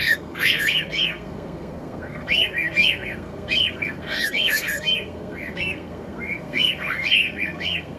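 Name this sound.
cockatiel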